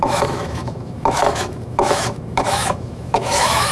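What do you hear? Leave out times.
Household paint scraper pushed along the glue joints of a wood panel, scraping off beads of wood glue that has set for about an hour and skimmed over.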